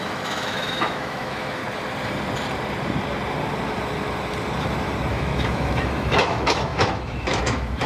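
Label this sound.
excavator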